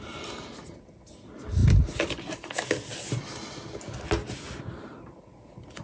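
Two hardcover books handled and stood upright side by side on a mat: a soft low thump about one and a half seconds in as one is set down, then light taps and rustles of the covers, with one sharper click a little after the middle.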